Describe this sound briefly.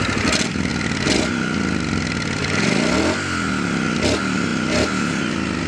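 Triumph Bonneville T100's liquid-cooled parallel-twin running through Scrambler 900 stock-type silencers, revved up and down several times with short throttle blips. A mild, stock-like exhaust note.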